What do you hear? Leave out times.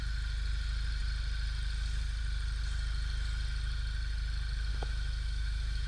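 A small motorised appliance running steadily with a low hum and a whine.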